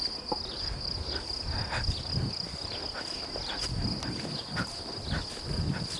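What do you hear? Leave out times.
Steady high-pitched chirring of insects in the grass. Under it come soft, irregular thumps of footsteps through grass.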